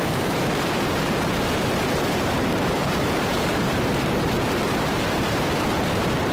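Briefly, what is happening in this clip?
Loud, steady rush of airflow buffeting the microphone of a camera mounted on a hang glider's wing in flight.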